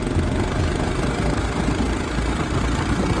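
Motorcycle engine running steadily as the bike rides along, heard from the rider's seat as a dense low rumble.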